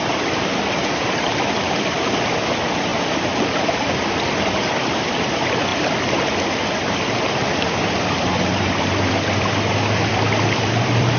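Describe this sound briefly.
Steady rushing of running water, like a stream.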